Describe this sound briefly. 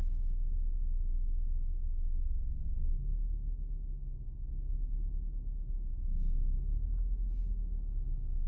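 Car engine and road rumble heard from inside the cabin: a steady low rumble, with a few faint taps now and then.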